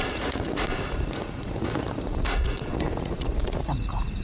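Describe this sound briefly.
Wood campfire crackling, with irregular sharp pops and snaps over a soft hiss.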